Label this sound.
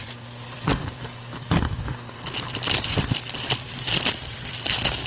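vacuum cleaner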